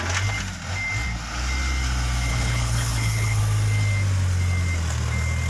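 Loaded dump truck's diesel engine pulling hard in reverse across soft, freshly dumped sand-and-gravel fill, growing louder about one and a half seconds in and holding there, under strain on the soft ground. Its reversing alarm beeps steadily at one high pitch throughout.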